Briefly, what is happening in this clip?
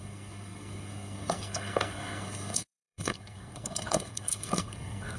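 Small brass plate pieces being handled on a workbench.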